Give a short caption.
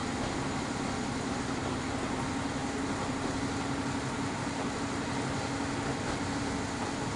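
DMF13HS six-cylinder diesel engine of a KiHa 38 railcar running under the floor, heard from inside the car over the engine, with the steady rumble of the train on the rails.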